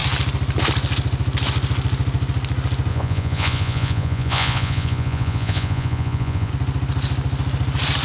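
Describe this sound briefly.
An ATV (quad) engine running steadily at a constant pitch.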